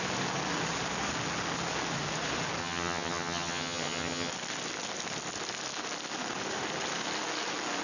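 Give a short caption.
Heavy rain falling steadily on a wet street, a constant hiss, with a low hum coming and going underneath.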